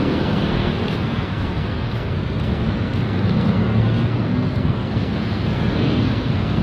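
Steady road traffic noise, a continuous low rumble of vehicle engines and tyres.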